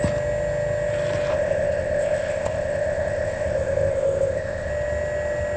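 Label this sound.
RC excavator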